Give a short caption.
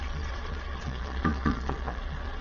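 Diced onion sizzling gently in oil and bacon fat in a nonstick frying pan, cooking until translucent. A wooden spoon stirs it.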